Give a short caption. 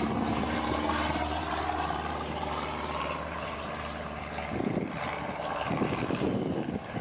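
Cessna 152's four-cylinder Lycoming engine and propeller droning steadily on the takeoff roll and climb-out, heard from a distance.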